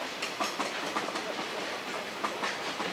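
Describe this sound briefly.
Freight train drawn by a JR Freight Class EH200 electric locomotive rolling through, its wagon wheels clattering over the rail joints in a steady run of clicks.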